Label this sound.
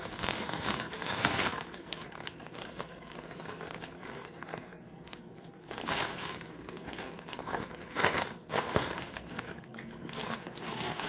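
plastic bag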